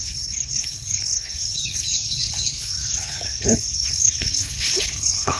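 Insects chirping in a steady, high-pitched, rapidly pulsing trill, over a low rumble. A brief faint voice-like sound comes about three and a half seconds in.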